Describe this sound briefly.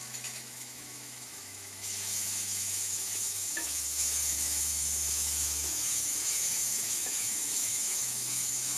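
Spiced onion masala frying and sizzling in hot oil in a kadai while being stirred with a spatula.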